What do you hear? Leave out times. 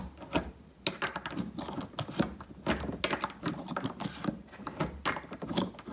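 Brass .380 ACP cartridges being pressed one after another into a Smith & Wesson Bodyguard 2.0 magazine through an orange PETG plastic speedloader: a long, irregular run of sharp clicks and clacks of cartridge, magazine and plastic loader.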